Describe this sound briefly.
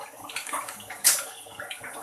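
Thick beef curry simmering in a large pot: a steady run of small bubbling pops and crackles.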